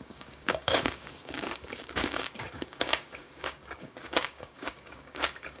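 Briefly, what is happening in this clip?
A person biting and chewing tanghulu: the hard candied-sugar shell on the fruit cracks in many sharp, irregular crunches, one after another, with chewing in between.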